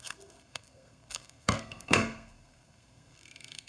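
Paper being handled: scattered small clicks, then two loud rustling knocks about one and a half seconds in. Near the end comes a quick run of small ratcheting clicks, like a hot glue gun's trigger being squeezed to feed glue.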